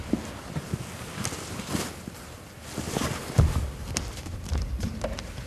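Irregular soft footsteps and small knocks as a barefoot person walks to a pedal harp and settles onto a chair at it, with a louder thump about three and a half seconds in.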